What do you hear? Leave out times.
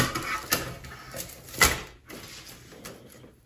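Dry grapevine wreath being handled and set back down on a wooden table.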